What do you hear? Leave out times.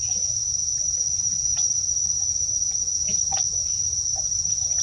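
Insects calling in a continuous, steady high-pitched drone, with scattered faint clicks and rustles over it.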